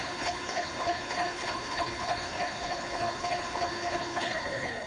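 An electric motor running with a steady whine, switched off about four and a half seconds in and winding down with falling pitch.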